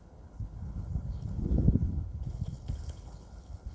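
Charcoal grill hissing softly under skewered chicken and vegetables, the hiss growing stronger about halfway through, over an uneven low buffeting on the microphone that is loudest near the middle.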